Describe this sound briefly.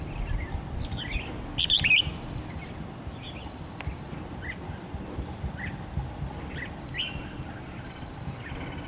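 Red-whiskered bulbuls calling.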